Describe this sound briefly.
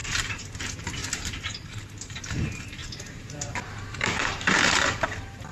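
Handling sounds of takeaway food packing: tongs and fried chicken wings scraping and knocking in a cardboard takeaway box, and the box being folded shut, heard as scattered rustles, scrapes and a few sharp clicks.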